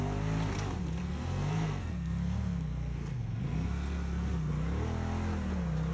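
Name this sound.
UTV engine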